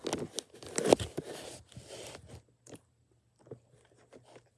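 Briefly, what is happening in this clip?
Person biting and chewing fast food close to the microphone.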